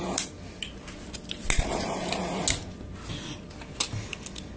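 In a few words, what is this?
lighter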